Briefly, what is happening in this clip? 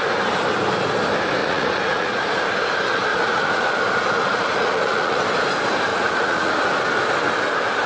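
Freight train of double-deck car-carrier wagons rolling past, steel wheels rumbling on the rails with a high squeal.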